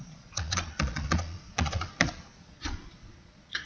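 Computer keyboard being typed on, faint clicks of keys in a few short, uneven runs.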